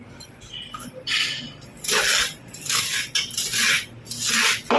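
Crunchy food being chewed close to the microphone: a series of crisp crunches, about one a second and getting louder. A sharp click sounds near the end.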